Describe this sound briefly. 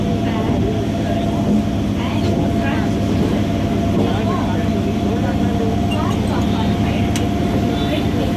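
A moving train heard from inside the coach.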